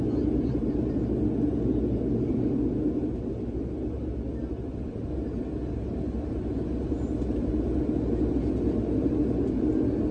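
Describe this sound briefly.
Inside an airliner's cabin on the landing roll: a steady loud rumble of engines and tyres on the runway, with a low hum.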